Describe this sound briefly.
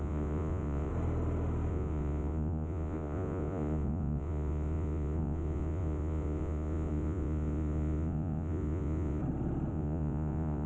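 Motorcycle engine running at road speed, its pitch shifting in steps as the speed changes, with wind noise.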